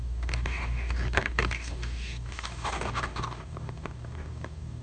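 Thick paper pages of a K-pop album photo book being turned and handled, with rustling and a few light taps over the first three seconds or so, then quieter.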